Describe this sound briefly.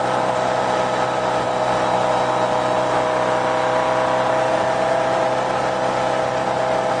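Motorcycle engine running while riding, heard from the bike, its note falling slowly as it eases off, with wind and road rush.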